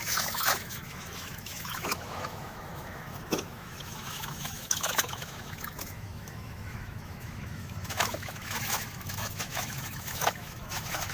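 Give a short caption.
Dried sand-cement chunk crumbling in bare hands, its grit and small lumps pattering and splashing into a tub of water.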